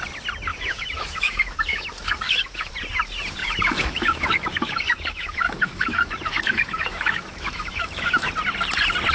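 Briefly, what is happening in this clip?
A flock of meat chickens (white broilers) in a pen, many birds clucking and calling at once in a steady, busy chatter.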